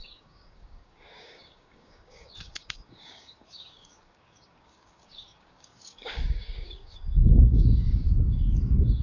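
Small birds chirping faintly in short scattered calls, with a couple of sharp clicks about two and a half seconds in; near the end a loud low rumble sets in and covers everything.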